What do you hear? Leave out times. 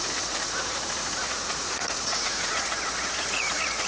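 Outdoor ambience with birds chirping now and then over a steady background hiss, and a few scattered faint knocks.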